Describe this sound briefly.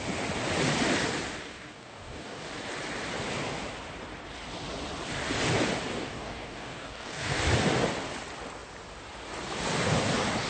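Small waves breaking and washing up a sandy shore.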